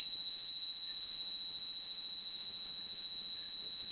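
A faint, steady high-pitched tone held at one unchanging pitch.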